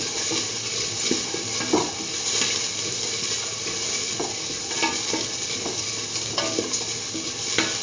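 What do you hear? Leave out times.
Onion slices sizzling as they sauté in hot oil in a metal pan. A stirring utensil scrapes and taps against the pan over and over as they are mixed.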